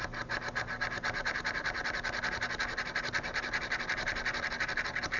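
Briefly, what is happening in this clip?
3D-printed PLA hand pump drill worked against a wooden board.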